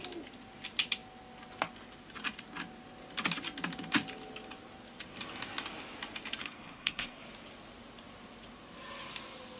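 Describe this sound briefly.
Scattered light clicks and taps of iron wagon brake fittings and bolts being handled and fitted by hand.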